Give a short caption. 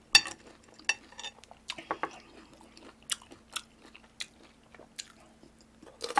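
Close-miked eating sounds of a person eating ramen.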